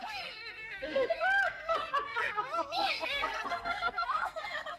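High-pitched laughter and giggling from two young women, in quick bursts that rise and fall.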